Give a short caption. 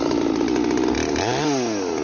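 Blue G466 two-stroke chainsaw, its ignition timing advanced, running a 3/8 chain through an ironbark log at full throttle.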